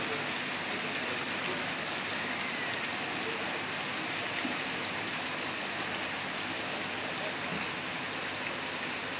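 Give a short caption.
Steady rain falling, an even hiss with scattered drop ticks.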